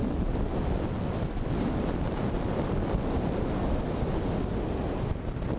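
Wind buffeting the microphone of a camera travelling fast along a paved lane: a steady, loud rushing rumble.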